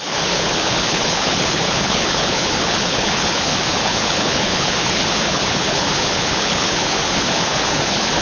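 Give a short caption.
Steady rush of a mountain stream cascading over rocks.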